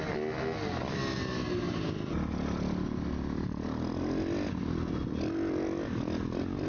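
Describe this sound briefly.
Pit bike's single-cylinder engine under way, revving up and dropping back as it changes gear.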